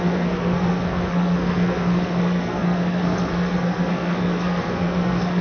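Amtrak Pacific Surfliner train idling at the platform: a steady machinery hum with one constant low tone.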